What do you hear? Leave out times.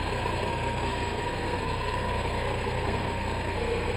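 Garbage truck's diesel engine running as the truck approaches and draws up.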